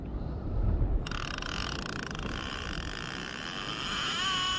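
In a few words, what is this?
fishing reel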